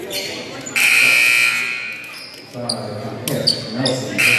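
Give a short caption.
Live basketball play on a hardwood gym floor: a ball dribbling and bouncing.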